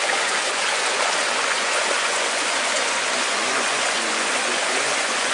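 Shallow mountain stream rushing steadily over rocks.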